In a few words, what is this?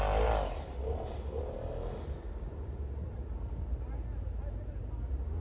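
UTV engine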